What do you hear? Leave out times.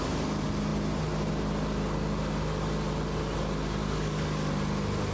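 Speedboat engine running steadily at speed, with the rush of water and wind.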